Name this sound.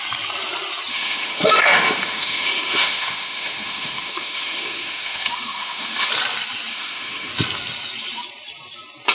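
cooking pot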